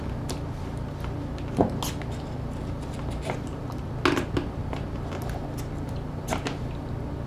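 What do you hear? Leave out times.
Small metal pry tool clicking and scraping against a smartphone's insides as a glued-in battery, its pull tabs snapped, is forced out by hand. Irregular short clicks and scratches come over a steady low hum.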